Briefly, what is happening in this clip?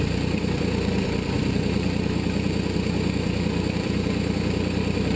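A 1981 Ford 555 backhoe's engine running steadily at working throttle, heard from the operator's seat while the boom digs.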